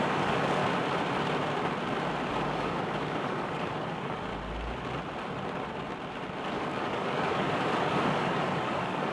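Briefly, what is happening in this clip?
Heavy rain falling on a car's roof and windscreen, heard from inside the car: a steady, dense hiss.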